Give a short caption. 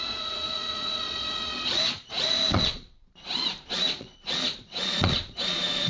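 Workzone 18 V cordless drill driver at low speed driving a long screw into a block of wood.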